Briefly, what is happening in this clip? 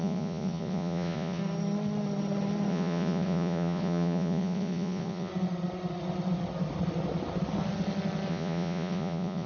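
Blade 350 QX quadcopter's four brushless motors and propellers buzzing in flight, a steady low hum whose pitch wavers up and down as the throttle changes.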